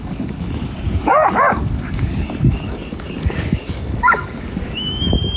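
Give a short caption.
Black-and-tan working yard dog barking at a mob of sheep, a mob bark that pushes the sheep forward.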